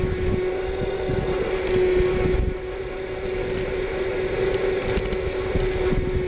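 Electric cart driven by a fresh, unstressed 24-volt 450-watt motor, running under load with a steady whine over tyre and wind rumble. The sound eases off slightly about two and a half seconds in.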